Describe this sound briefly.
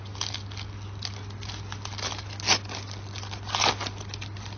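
Foil wrapper of a trading-card pack being crinkled and torn open by hand.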